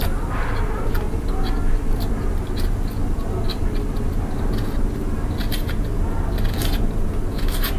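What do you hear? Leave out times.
Dry papery skin of a red onion crackling and tearing as it is peeled off with a knife, in small irregular clicks.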